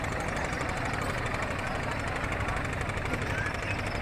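Boat engine running steadily with a rapid, even knocking beat.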